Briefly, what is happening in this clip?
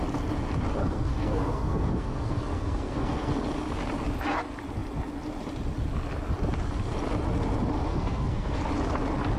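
Wind rushing over the microphone of a mountain bike rider's camera on a fast trail descent, with a constant low rumble and scattered short rattles and clicks from the bike rolling over rough ground.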